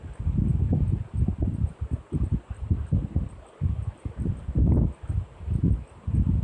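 Irregular dull low thumps and rustling from a phone being handled and tapped while typing on its touchscreen keyboard, picked up by the phone's own microphone.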